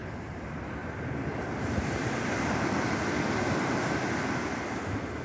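Wind rushing over the microphone and sea washing along the hull of a ship under way. It swells about two seconds in and eases off near the end.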